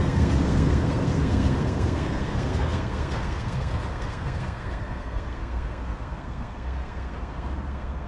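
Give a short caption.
Electric commuter train (a Moscow Central Diameter suburban multiple unit) running past, a heavy rumble with wheels clattering on the rails and a faint steady whine.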